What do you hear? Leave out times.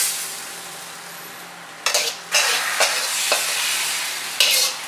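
Beef and cauliflower sizzling in a hot wok, with a metal ladle clanking against the wok as it is stirred.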